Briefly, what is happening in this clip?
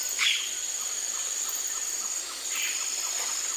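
Tropical forest ambience: insects keep up a steady high drone with a regular pulsing chirp, while a bird gives short, sharp falling calls at irregular intervals.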